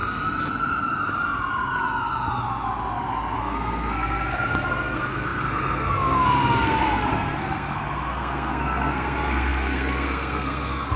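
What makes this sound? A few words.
fire engine siren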